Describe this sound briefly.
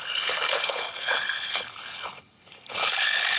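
Small electric motors of a cheap toy remote-control car and a toy earth mover whirring with a faint high whine, with scattered plastic clicks and knocks.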